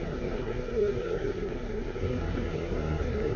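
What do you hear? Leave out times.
Steady mechanical hum of bench equipment.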